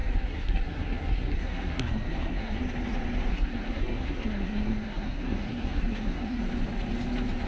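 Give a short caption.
Motorhome bus driving slowly along a muddy, bumpy forest track: the engine and running gear give a steady low rumble, with a few faint clicks and rattles.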